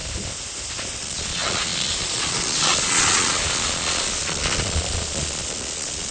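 Wind buffeting the microphone as a steady low rumble, with ocean surf on rocks swelling to a hiss about three seconds in as a wave breaks, then fading.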